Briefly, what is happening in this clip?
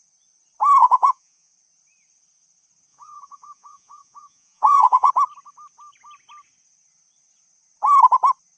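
Zebra dove (perkutut) cooing.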